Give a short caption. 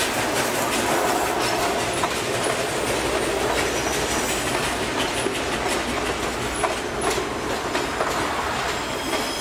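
Excursion train rolling past with its wheels clattering over the rail joints.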